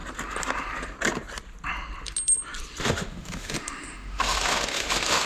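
Small metal parts, the new wheel bearing and bolts, clinking and rattling as they are handled, in a run of short sharp clicks. About four seconds in, a steady rustle begins.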